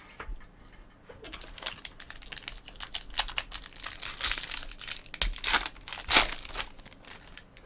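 Foil trading-card pack wrapper being torn open and crinkled by hand, a run of sharp crackles and tearing that is loudest about six seconds in, then dies down as the cards come out.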